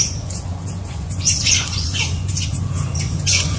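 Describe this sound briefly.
Squirrels squabbling.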